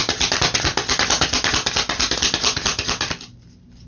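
A deck of tarot cards being shuffled by hand: a fast run of light card clicks that stops about three seconds in.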